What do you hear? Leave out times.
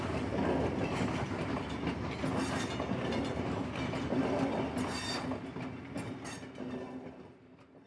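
A train running on its track, the wheels clicking rhythmically over the rails with a steady rumble underneath.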